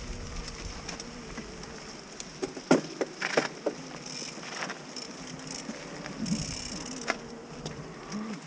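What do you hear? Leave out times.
Mountain bike on a trail.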